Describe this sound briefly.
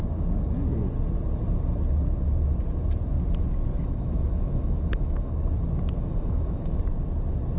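Car driving slowly along a quiet road: a steady low rumble of engine and tyre noise, with a few faint brief sounds over it.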